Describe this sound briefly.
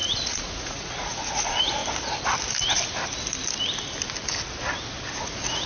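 A dog sniffing around and moving over forest-floor litter, dry twigs and debris crackling and snapping under its paws.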